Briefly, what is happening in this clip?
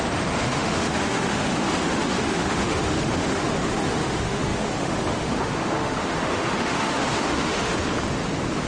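Ocean surf breaking and washing over rocks in a continuous rush of white noise, with a few louder hissing surges as waves break.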